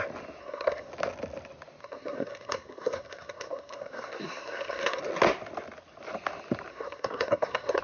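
A small cardboard box being handled and opened by hand: scattered taps, scrapes and crinkling, with one sharp click about halfway through that is the loudest sound.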